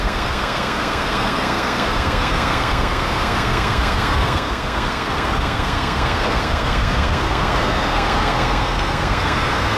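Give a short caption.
A steady, loud rushing noise over the low, even rumble of a narrowboat's diesel engine running.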